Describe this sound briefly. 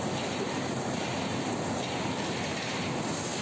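Three-colour printing, slotting and die-cutting machine for cardboard sheets running at speed: a loud, steady mechanical clatter.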